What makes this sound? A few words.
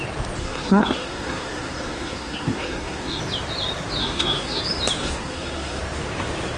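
bird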